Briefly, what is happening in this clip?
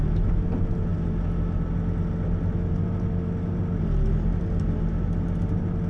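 Backhoe's diesel engine running steadily, its note sagging and recovering several times as it takes load while digging.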